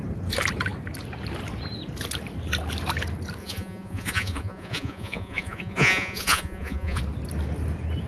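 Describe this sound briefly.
A kayak being paddled: quiet paddle and water sounds, soft sloshing and light scrapes and clicks against the hull, over a low steady rumble.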